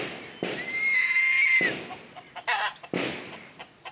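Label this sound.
eagle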